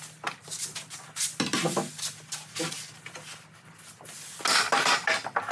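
Wooden boards knocking and clattering as they are handled and set down on a workbench and saw table, with a loud sharp knock about three-quarters of the way through, followed quickly by several more.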